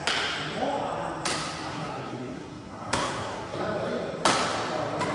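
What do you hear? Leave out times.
Badminton rackets striking a shuttlecock in a rally.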